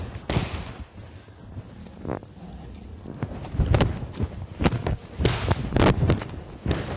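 Dull thuds of bodies landing on a padded mat as aikido throws are taken with breakfalls, repeated every second or two, with a cluster of heavier impacts about two-thirds of the way in.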